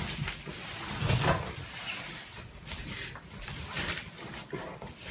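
Large cardboard shipping box being handled and shifted on a hardwood floor: a handful of short scrapes and knocks of cardboard on wood and hands rubbing the carton.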